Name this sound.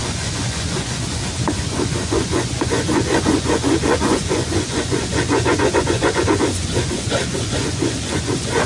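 pencil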